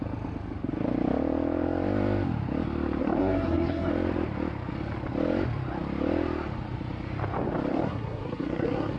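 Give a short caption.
Suzuki DR-Z250 single-cylinder four-stroke dirt bike engine, heard from the rider's helmet, revving up and easing off again and again with the throttle as it is ridden along a trail. Rattles and knocks come from the bike over rough ground.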